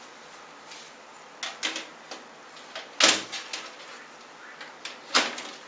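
Side panel of a Corsair 300R PC case being slid on and pushed shut: a few light clicks, then a sharp clack about three seconds in and another about two seconds later.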